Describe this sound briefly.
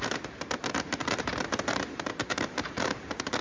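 Daytime fireworks display: a dense, unbroken barrage of bangs and rapid crackling from aerial shells and firecrackers.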